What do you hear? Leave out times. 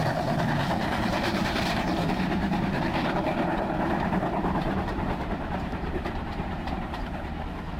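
Steam locomotive 5619, a GWR 56xx 0-6-2T tank engine, working a train.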